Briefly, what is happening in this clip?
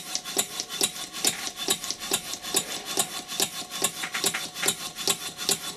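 Stuart 5A single-cylinder model steam engine running slowly on low-pressure compressed air.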